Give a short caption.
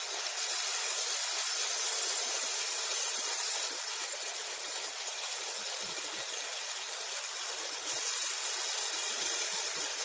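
Band sawmill blade cutting lengthwise through a large green ironwood log, making a steady high hiss.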